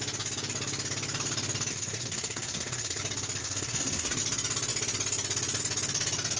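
Boat engine running steadily, heard from on board, with a fast, even pulsing beat and a constant hiss over it.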